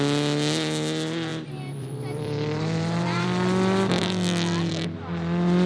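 Rally car engine at high revs under hard throttle. The note rises and drops several times, with short breaks about one and a half, three and a half and four and a half seconds in as the driver lifts or shifts.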